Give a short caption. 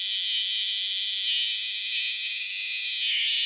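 Large black Bornean cicada giving a loud, alarm-like buzz. The buzz is shrill and continuous, and it starts abruptly as a hand touches the insect.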